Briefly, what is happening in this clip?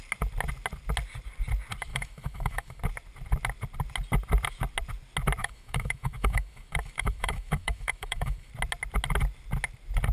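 Paraglider wing's nylon fabric rustling and crinkling against a helmet-mounted camera as the bundled wing is carried on foot: a dense, irregular run of crackles over low thumps.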